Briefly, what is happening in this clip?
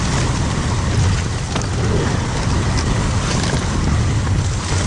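Auto-rickshaw running through city traffic: a steady, low engine rumble mixed with road and wind noise.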